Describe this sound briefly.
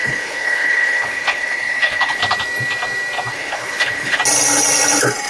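Milling machine spindle whining steadily while a drill bit cuts pilot holes in an aluminium end cap, with scattered scraping clicks of the cut.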